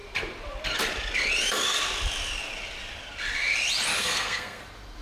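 Tamiya TB03-D radio-controlled car's electric motor whining up in pitch as the car accelerates, twice, with a few sharp clicks in the first couple of seconds.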